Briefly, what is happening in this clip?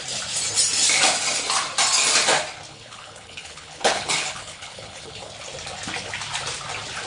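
Tap water running steadily into a sink while dishes are washed, with plates, cutlery and plastic baskets clattering.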